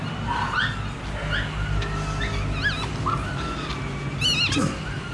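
Newborn chihuahua puppy squeaking in short rising cries, about one a second, with a louder, shriller squeal about four and a half seconds in, as it is rubbed dry in a towel just after birth.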